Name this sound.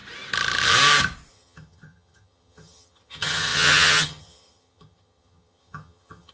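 cordless drill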